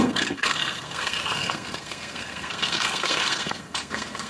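Kick scooter landing hard on the road after a ramp jump: a sharp clatter with a dull thump, a second knock about half a second later, then the wheels rolling away. A few lighter clicks and knocks follow near the end.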